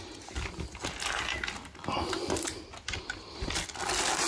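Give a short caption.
Clear plastic wrapping crinkling and rustling as a new, still-wrapped RC nitro buggy is handled and set down.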